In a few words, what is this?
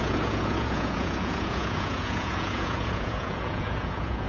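truck engine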